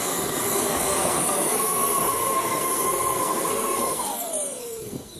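Model jet turbine (JetCat) in an RC F-5E running on the ground with a steady high whine, then shut down about four seconds in, its pitch falling fast as it spools down.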